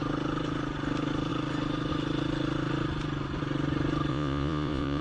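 KTM 350 EXC-F dirt bike's single-cylinder four-stroke engine running at a steady, low engine speed while the bike is ridden along a trail.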